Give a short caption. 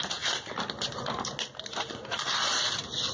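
Plastic blister and cardboard backing of a Pokémon card triple pack crinkling and crackling as it is pulled open by hand, with a few sharp cracks along the way.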